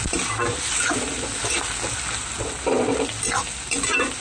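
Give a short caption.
Chopped onions sizzling in hot oil in a kadai, with a flat metal spatula scraping and knocking against the pan as they are stirred.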